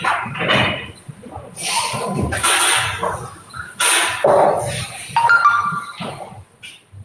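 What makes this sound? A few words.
human voice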